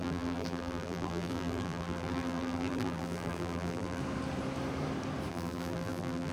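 Steady machinery hum with a constant low tone, from the moored motor yacht's onboard machinery running beside the quay.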